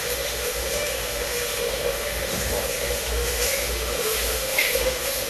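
Water draining from the valve at the bottom of a water tank, a steady rush of running water.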